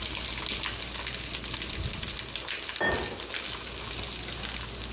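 Chicken pieces sizzling and crackling as they are dropped by hand into hot frying oil in a metal pan. A single sharp knock about three seconds in.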